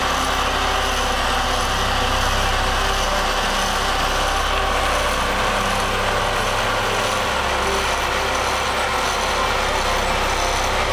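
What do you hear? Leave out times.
Diesel engines of a CAT 1055D asphalt paver and an Aztec SB-2500 material transfer vehicle running together under load while paving, a steady, unbroken machine drone.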